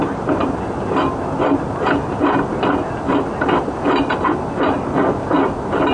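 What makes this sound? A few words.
tire changer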